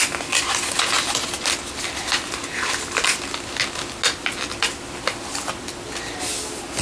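A sheet of paper being folded by hand into a paper boat on a tabletop: irregular crinkles, taps and rustles as the folds are pressed and creased, thinning out near the end.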